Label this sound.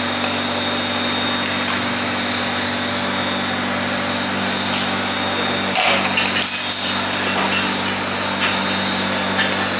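kebab skewers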